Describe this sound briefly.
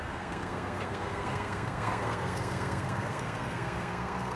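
Road traffic at an intersection: cars and trucks driving past.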